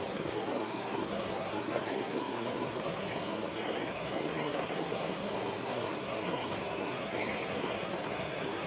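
Distant jet airliner engines running, a steady even noise with no rise or fall, under a constant high-pitched chirring of insects.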